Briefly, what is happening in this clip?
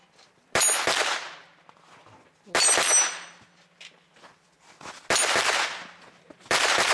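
Pistol-caliber carbine fired at steel targets at a steady pace.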